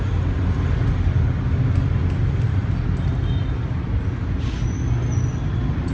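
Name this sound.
scissors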